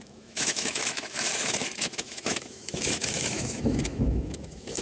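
Paper takeaway packaging crinkling and rustling in irregular bursts as it is handled, with a dull low bump about four seconds in.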